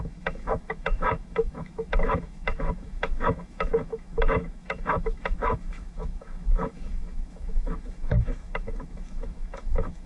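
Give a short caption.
Footsteps on a dirt path strewn with dry leaves, an irregular run of steps through the whole stretch, with a few louder knocks and low rumble from the moving camera.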